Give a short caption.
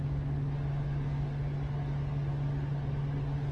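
Steady low hum with a faint hiss behind it, unchanging throughout; no distinct events.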